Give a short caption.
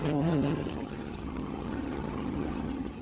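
Mountain bike riding a dirt trail.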